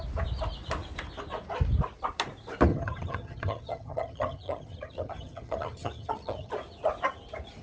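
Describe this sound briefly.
Domestic hens clucking continuously while feeding on an earth floor, with frequent short taps.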